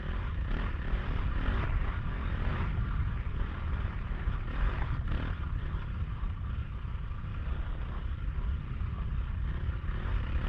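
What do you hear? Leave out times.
KTM 500 dirt bike's single-cylinder four-stroke engine running under load on a rough dirt trail, with clatter from the bike over the ground.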